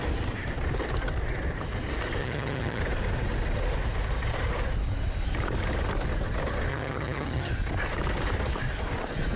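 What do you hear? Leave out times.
Wind rushing over the camera microphone and a mountain bike's tyres rolling fast over dry dirt and loose gravel, with many small clicks and knocks from the bike over bumps.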